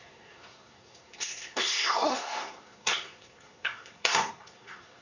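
Eggs being cracked into a frying pan of hot oil: sharp taps of shell on the pan's edge, and about two seconds in a sudden burst of sizzling as an egg drops into the oil, fading over about a second.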